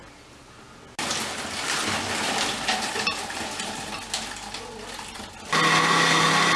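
Something is poured into a countertop blender jar holding greens and banana, with scattered clicks. Then, about five and a half seconds in, the blender motor starts and runs loud and steady with a high whine for about a second and a half before stopping.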